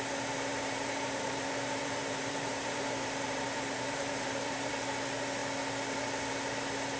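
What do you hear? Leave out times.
Citizen M20 Type III CNC Swiss-type lathe running: a steady mechanical hum and whine with a few constant tones over a hiss.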